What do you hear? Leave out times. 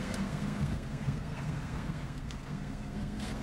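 Car engine and road noise heard from inside the cabin while driving, a steady low drone.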